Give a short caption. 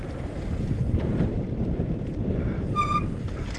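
Wind rushing over a helmet-mounted camera as a downhill mountain bike descends a rocky dirt trail.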